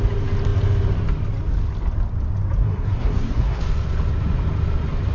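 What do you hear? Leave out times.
A sailing yacht's engine runs steadily as the boat motors along, giving a continuous low rumble.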